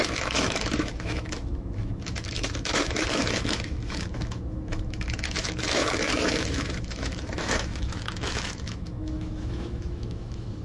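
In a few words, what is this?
card pack wrapper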